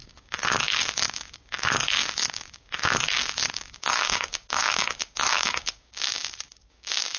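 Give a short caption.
Modelling clay being squeezed and broken apart by hand close to the microphone, cracking and crunching.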